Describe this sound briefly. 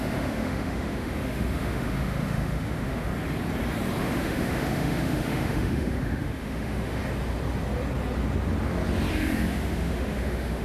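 Steady street traffic: motorbikes and cars passing close by on a busy city road.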